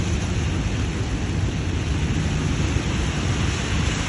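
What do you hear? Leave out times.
Steady rain falling, an even hiss with a low rumble underneath that does not let up.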